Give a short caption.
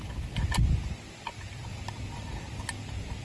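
Small metal clicks and taps from handling a centrifugal clutch's steel shoes and coil garter spring while the spring is worked into its groove, with a few louder knocks.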